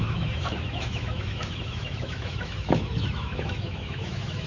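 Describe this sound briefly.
Chickens clucking over a steady high outdoor hiss.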